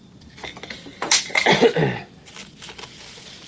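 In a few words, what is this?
paper towel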